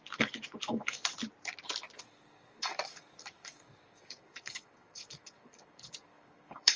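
Trading cards being handled in the hands: quiet, irregular clicks and light scrapes of card stock, with one slightly sharper click near the end.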